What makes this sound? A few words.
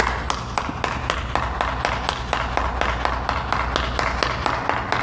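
clapping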